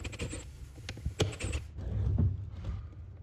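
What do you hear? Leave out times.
Hand tools unscrewing the T20 Torx screws that hold a factory subwoofer in its plastic enclosure: a few sharp metallic clicks and clinks.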